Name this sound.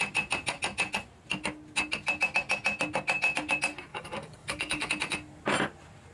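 chipping hammer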